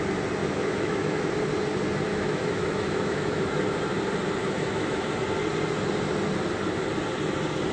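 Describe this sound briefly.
Electric brush carpet agitator running steadily, its motor humming and its brushes scrubbing through carpet wet with pre-sprayed cleaning solution.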